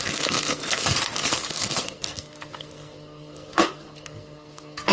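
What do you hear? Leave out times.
Plastic bags and plastic wrap crinkling and tearing as a toy is unwrapped by hand.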